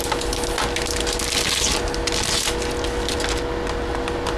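Hard plastic graded comic slabs being handled and shuffled: scattered light clicks and rustles of plastic, over a faint steady hum.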